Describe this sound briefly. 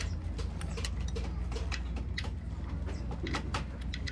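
Diesel engine running with a steady low rumble, with irregular sharp clicks and knocks over it.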